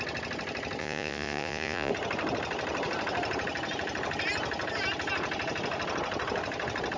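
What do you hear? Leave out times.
A small boat's diesel engine running steadily under way, with a fast, even knocking rattle and a steady hum.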